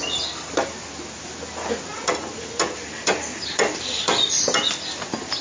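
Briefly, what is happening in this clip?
A curved dao blade chopping and shaving a green bamboo pole.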